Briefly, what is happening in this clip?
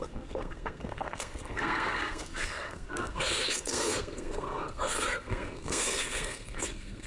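Close-miked biting and chewing of braised pork trotter: a continuous run of wet mouth clicks and chewing bursts as skin and meat are bitten off and chewed.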